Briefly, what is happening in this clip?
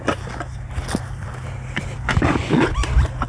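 A hand digging tool working in stony soil: scraping, with a few sharp knocks of metal striking stones.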